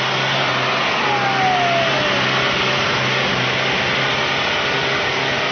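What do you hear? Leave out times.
A 4x4's engine running steadily, its pitch wavering slightly as it works along.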